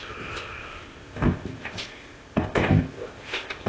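A few dull knocks and thumps, about one and a half seconds in and twice more near three seconds, over faint room noise.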